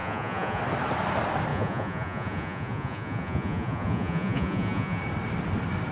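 Road traffic: a car passing at speed, its tyre and wind noise swelling and fading over the first two seconds, then a steady background rush of traffic.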